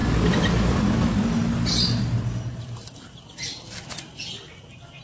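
A low rumble that fades away about halfway through, then short rustling rips as feathers are plucked by hand from scalded chickens.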